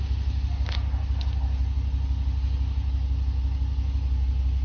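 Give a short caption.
2022 Jeep Wagoneer's 5.7-litre V8 push-button started from inside the cabin.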